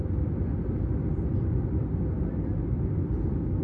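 Steady low cabin roar inside an Airbus A321neo in descent, the mix of airflow rushing past the fuselage and its CFM LEAP-1A turbofan engines, heard from a window seat over the wing.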